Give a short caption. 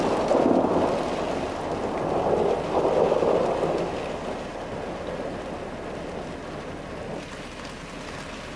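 Thunder during a snowstorm (thundersnow).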